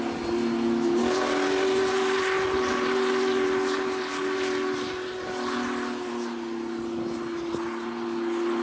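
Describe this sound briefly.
Union Pacific steam locomotive's multi-note chime whistle blowing long, loud blasts.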